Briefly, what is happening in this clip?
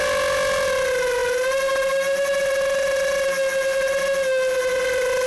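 FPV drone's motors and propellers whining loudly, picked up by the camera on board. The pitch wavers up and down a little.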